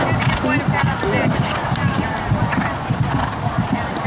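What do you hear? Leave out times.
Hoofbeats of a horse cantering on turf, a steady run of dull thuds.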